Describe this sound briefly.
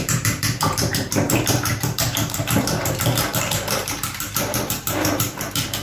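A fork beating eggs in a ceramic plate.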